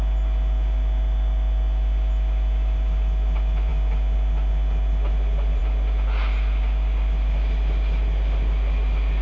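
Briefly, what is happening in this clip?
Steady low rumble and hum of an approaching locomotive-hauled passenger train.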